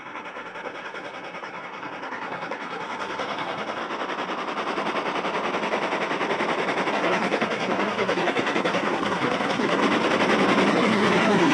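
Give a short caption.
LBSCR Terrier 0-6-0T steam tank locomotive working a train towards the listener, its rapid exhaust beats growing steadily louder as it approaches.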